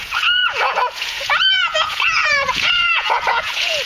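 Water poured from a bucket splashing down over a child's head and onto the ground, with the child giving several short high-pitched squeals at the cold water.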